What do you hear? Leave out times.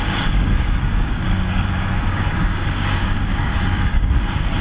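Kubota DC108X combine harvester's diesel engine running steadily with a low, even hum.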